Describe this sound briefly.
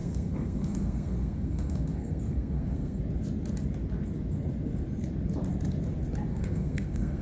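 Computer keyboard typing, scattered faint key clicks over a steady low room hum.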